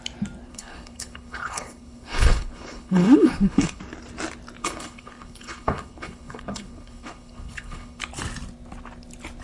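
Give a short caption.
Close-miked crunchy biting and chewing of nacho tortilla chips.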